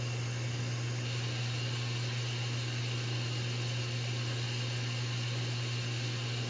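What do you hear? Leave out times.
Top-loading washing machine running, its wash plate churning clothes in water: a steady low motor hum under a constant hiss of splashing water, with a few faint knocks.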